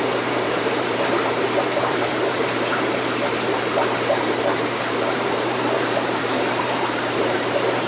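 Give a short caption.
Steady water running and trickling in an aquarium, the flow of its filtration, with small crackling pops over a constant low hum.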